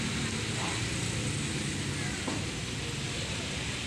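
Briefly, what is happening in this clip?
Steady hiss of rain falling on wet ground.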